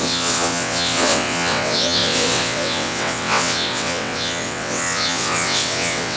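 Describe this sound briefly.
Backyard ambience: small birds chirping on and off over a faint trickle of water, with a few scattered sharp taps and knocks.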